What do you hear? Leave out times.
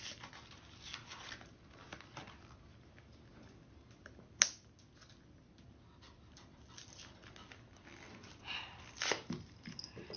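Cardboard-and-plastic toy blister packaging being picked at and torn open by hand: faint, scattered rustling, crinkling and tearing.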